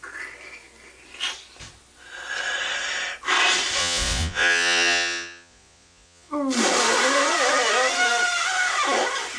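A person's voice making loud, wordless vocal noises for a sock puppet, in two long outbursts, the second with a wavering, bending pitch.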